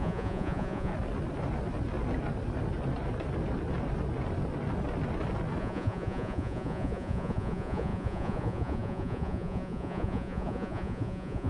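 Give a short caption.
Harley-Davidson Sportster 883's air-cooled V-twin engine running steadily on the move, under a constant rush of wind over the rider's helmet.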